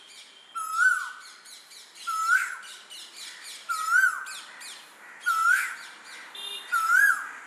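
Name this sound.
koel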